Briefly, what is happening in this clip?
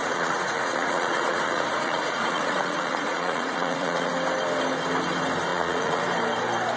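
Arena crowd applauding and cheering in a long, steady ovation.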